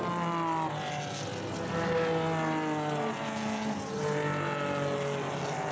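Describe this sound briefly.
Historic racing cars passing one after another, their engines revving hard. Each engine note rises in pitch as the car accelerates out of the corner, breaking off and climbing again at each gear change.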